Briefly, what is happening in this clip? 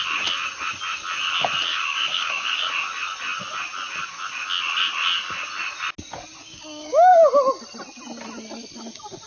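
Outdoor animal calls.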